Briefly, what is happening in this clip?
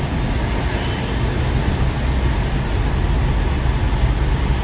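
A car driving on a rain-wet street, heard from inside the cabin: a steady low engine and road rumble with the hiss of tyres on wet tarmac.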